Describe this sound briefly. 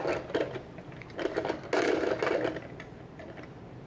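Plastic clicking and scraping as a new toilet fill valve's telescoping shaft is twisted to set its height, in a few short bursts with quiet gaps between.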